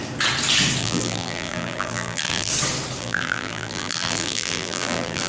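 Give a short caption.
Water from a running sink tap splashed onto the face in handfuls, about five splashes.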